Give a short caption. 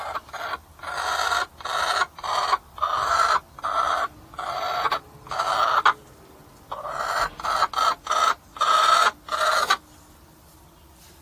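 A hen clucking and cackling in long runs of short, repeated calls.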